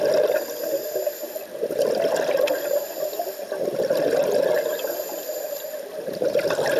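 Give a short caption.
Scuba diver breathing through a regulator.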